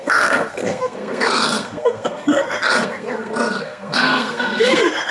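Yorkshire terrier growling in rough, repeated bursts, protesting at being held and tickled.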